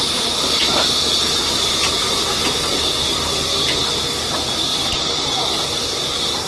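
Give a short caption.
Large band sawmill running with a steady hissing whir.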